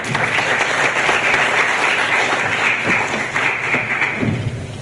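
Audience applauding in a hall, the clapping fading away about four and a half seconds in.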